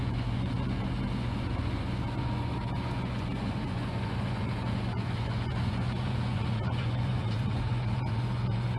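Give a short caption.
Swather converted to a snowblower, its engine running steadily under load while the blower throws snow.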